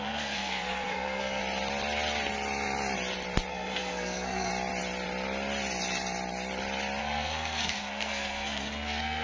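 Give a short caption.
Backpack brush cutter's small petrol engine running at high revs while its blade sweeps through dry grass, the pitch wavering up and down.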